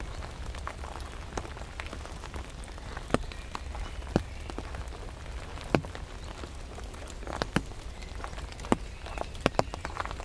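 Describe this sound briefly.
Raindrops tapping on an umbrella over a steady hiss of rain.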